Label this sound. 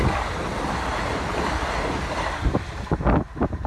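train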